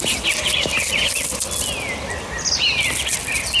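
Birds chirping in the background: a scattering of short, falling chirps, with a few faint clicks.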